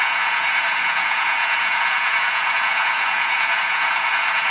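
HO-scale model freight train rolling slowly along the track: a steady, even rattle of the hopper cars' wheels on the rails.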